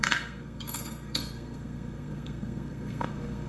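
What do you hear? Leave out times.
Metal spoon knocking and scraping against a plastic butter tub and a glass mixing bowl as butter is scooped out.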